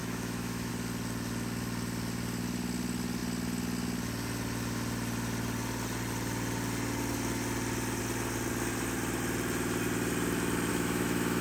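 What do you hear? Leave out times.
Carlton SP7015 TRX tracked stump grinder's engine running steadily, with small shifts in pitch, as the machine is driven on its tracks toward the stump.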